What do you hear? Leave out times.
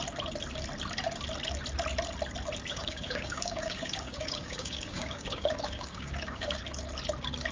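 Aquarium water bubbling and trickling steadily, with fine crackling of bursting bubbles over a low hum that comes and goes.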